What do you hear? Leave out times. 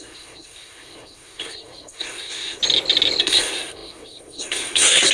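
Hungry nestlings begging from the nest in three bursts of rapid, high chirping calls.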